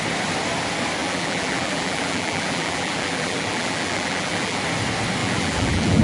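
Heavy rain pouring steadily onto a flooded street, a dense, even hiss. A low rumble rises about five and a half seconds in.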